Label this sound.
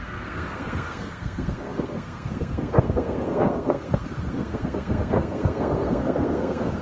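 wind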